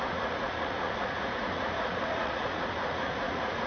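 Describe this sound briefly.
Trains at a railway station: a historic diesel railcar's engine running steadily as it moves off.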